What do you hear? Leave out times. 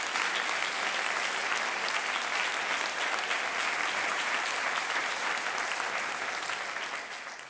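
A large audience applauding steadily.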